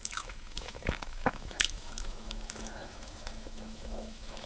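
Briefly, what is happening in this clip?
A person chewing and biting into a mini pizza, close-miked: crunchy bites of crust and many small wet mouth clicks.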